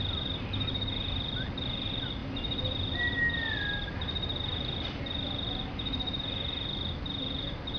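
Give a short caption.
High, steady chirping of an insect in an even pulsing rhythm over a low rumble of background noise.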